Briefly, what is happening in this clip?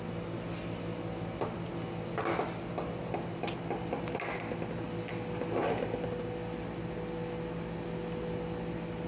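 Chrome-plated metal valve parts, a concealed gate valve head and its extension sleeve, being handled and set down on a table.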